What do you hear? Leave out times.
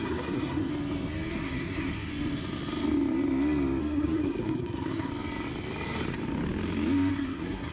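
Suzuki TS100's single-cylinder two-stroke engine being ridden, its pitch rising and falling again and again as the throttle opens and closes.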